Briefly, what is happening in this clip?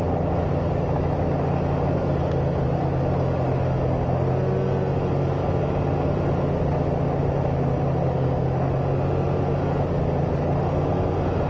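2018 Polaris XCR 800 Switchback snowmobile's two-stroke twin engine running under throttle on the trail.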